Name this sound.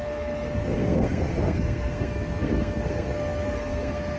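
machine hum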